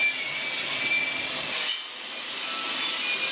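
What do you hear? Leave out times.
A 4-inch angle grinder with a wire brush scouring burnt powder coat off the inside of a steel truck wheel rim: a steady high whine over harsh scraping.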